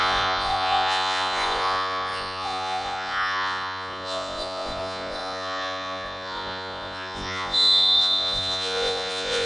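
Indoor youth basketball game: a basketball bouncing on a hardwood gym floor, sneakers squeaking, and children's voices echoing in the hall. About eight seconds in, a referee's whistle blows sharply for about a second, stopping play.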